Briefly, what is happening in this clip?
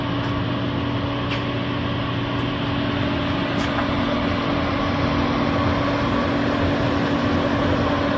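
Cyclematic CTL-618EVS toolroom lathe running steadily, a machine hum with a whine and a few faint clicks.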